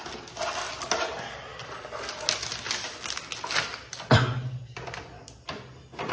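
Handling noise: rustling with many small clicks and taps, then one heavy thump about four seconds in, followed by a few more clicks.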